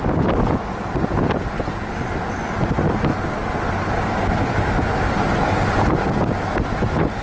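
A car driving along a road: steady low road and engine noise, with wind buffeting the microphone in gusts.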